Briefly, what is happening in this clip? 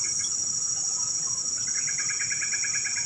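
Steady high-pitched insect chorus.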